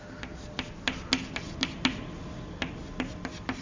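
Chalk on a chalkboard drawing short dashed lines: a string of quick, uneven taps and brief scrapes, about three a second.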